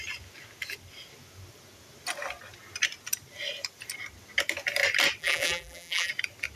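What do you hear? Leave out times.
Small plastic toy train wagon and its metal wheelsets being handled and fitted together: irregular clicks, taps and light scrapes of plastic and metal parts.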